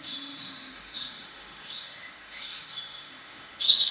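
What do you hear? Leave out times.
European robin singing.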